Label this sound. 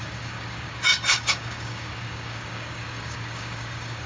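pastry board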